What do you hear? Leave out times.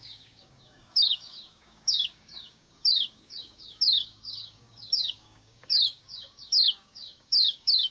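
Kecial (white-eye) calling.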